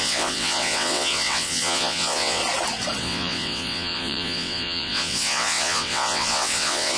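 Water running from an outdoor tap and splashing into a metal bowl, a steady trickle with small irregular splashes.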